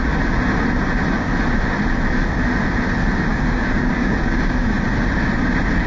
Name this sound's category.
Soundscapes > Nature